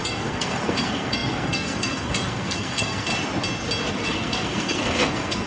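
Double-stack intermodal freight cars rolling past with steady wheel-on-rail noise, while a grade-crossing bell rings about three times a second.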